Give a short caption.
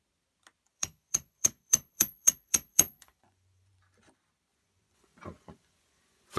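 Hammer tapping a pin punch against the lever pivot pin of an old steel grease gun. One heavier blow comes first.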